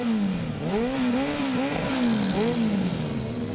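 Motorcycle engine revving, its pitch swooping up and down again and again, then settling into a steadier drone near the end.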